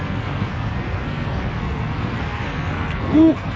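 Steady rumble of road traffic. Near the end a man gives a short, low "ooh" at a sip of piping hot coffee.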